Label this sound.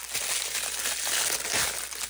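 plastic wrap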